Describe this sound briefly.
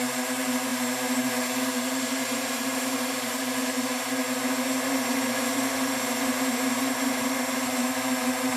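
Octocopter's eight electric motors and propellers humming steadily, heard close up from the onboard camera, with one strong steady pitch.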